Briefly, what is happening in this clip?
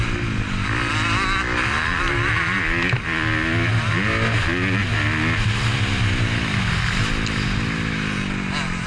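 Motocross dirt bike engines revving up and down over and over as they are ridden.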